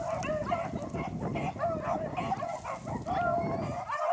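A pack of beagles baying and yipping in overlapping calls as they run a rabbit, over a low rumble that stops near the end.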